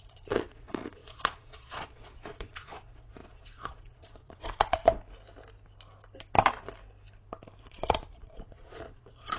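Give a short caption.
Hard ice being bitten and chewed close up: a run of sharp, irregular crunches and cracks.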